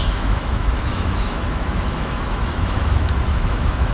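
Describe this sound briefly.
Outdoor woodland ambience: a steady low wind rumble on the microphone.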